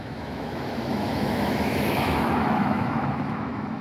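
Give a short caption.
A car driving past close by.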